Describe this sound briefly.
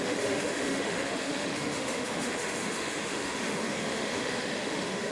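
Freight train of container flatcars rolling past at track level, the wheels squealing with thin wavering tones over the steady rolling noise.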